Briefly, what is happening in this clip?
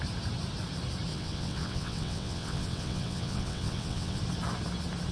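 Outdoor ambience: a steady high insect drone over a low rumble, with a few faint footsteps.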